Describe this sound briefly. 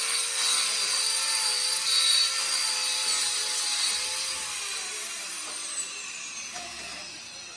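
Handheld angle grinder with a hoof-trimming disc grinding a cow's hoof.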